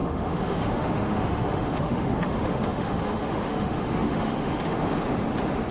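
Steady rushing wind and rain of a severe thunderstorm, with scattered sharp ticks of drops striking.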